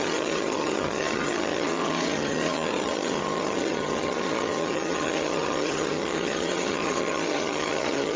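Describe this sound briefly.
A 700 W bench polisher motor running steadily, with a shell casing held by hand against its buffing wheel.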